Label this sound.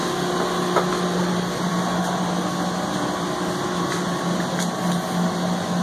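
machinery hum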